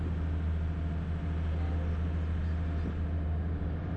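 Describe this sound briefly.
A river water bus's engine runs steadily with a deep, unbroken drone, heard from the outer deck. Water rushes along the hull beneath it.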